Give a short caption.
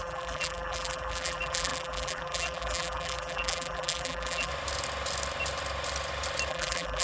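Running film projector.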